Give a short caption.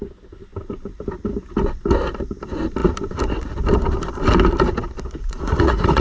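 Handling noise on an action camera's microphone: rubbing, low rumbling and many small clicks and knocks as the camera is held and set down.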